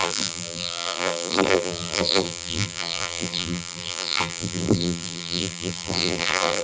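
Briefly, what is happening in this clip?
Scattered clicks and knocks of hand tools and hose fittings being handled while coolant hoses are reconnected in an engine bay.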